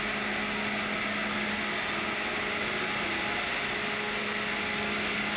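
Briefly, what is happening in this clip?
Forward aircraft elevator of the helicopter destroyer JS Hyūga running as it lifts from the hangar to the flight deck: a loud, steady machinery hum.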